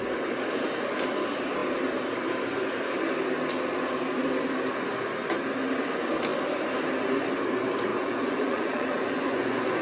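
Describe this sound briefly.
Counter-rotating brush (CRB) carpet machine running steadily, its motor and brushes agitating carpet during encapsulation cleaning.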